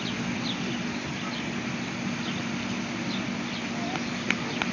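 Small birds chirping again and again in short, high falling notes over a steady background rush, with two sharp clicks near the end.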